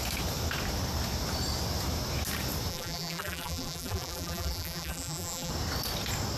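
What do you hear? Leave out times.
Wind in the forest trees as a steady rushing noise with a low rumble. Scattered light ticks of drops fall from the storm-wet leaves, and faint short high chirps come now and then.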